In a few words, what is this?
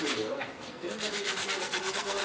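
wood scraping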